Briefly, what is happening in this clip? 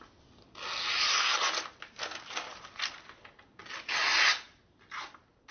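Freshly sharpened carbon-steel knife slicing through sheets of paper to test the edge.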